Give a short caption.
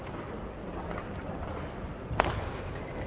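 Badminton rackets striking the shuttlecock during a rally.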